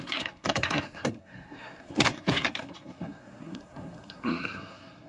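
Irregular sharp knocks and slaps on a fishing boat as a freshly landed mackerel is handled on deck, most of them in the first two and a half seconds.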